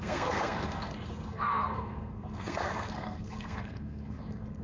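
Small lake waves lapping and gurgling against the ice at the shoreline, over a steady low rumble of wind on the microphone.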